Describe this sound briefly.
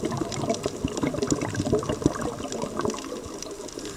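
Underwater sound picked up through a camera housing.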